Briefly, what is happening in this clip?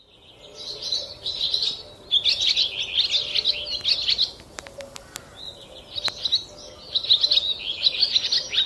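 A songbird singing two long runs of rapid, high chirps.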